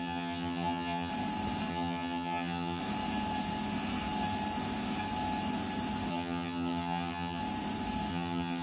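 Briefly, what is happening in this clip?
Videojet 43S inkjet printer running steadily during its cleaning flush, a constant hum with a high steady whine over it, as it drains the used cleaning fluid into a waste bucket.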